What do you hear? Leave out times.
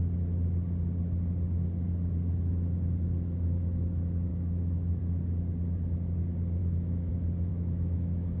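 Cessna Caravan's turboprop engine and propeller running with a loud, steady drone that holds unchanged throughout, with a faint thin high whine above it.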